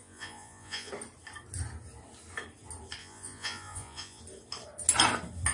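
Light, irregular clicks and taps of a wooden rolling pin and hands against a metal rolling board as flour-dusted dough is rolled out, with a louder cluster of knocks about five seconds in.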